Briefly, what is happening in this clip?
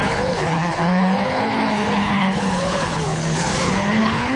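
Mk II Ford Escort track cars' engines running hard on the circuit, their pitch rising and falling with the revs. Over them is the wavering whine of the FPV drone's motors as the throttle is worked.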